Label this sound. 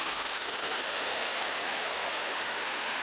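rain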